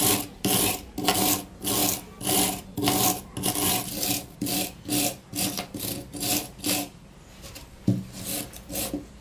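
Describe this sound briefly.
Steel wire brush scrubbing rust off a small rusty anvil, in back-and-forth scraping strokes.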